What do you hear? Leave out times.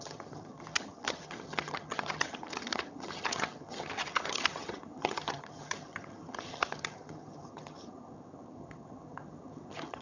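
Thin plastic zip bag crinkling and crackling as it is handled and turned over in the hands.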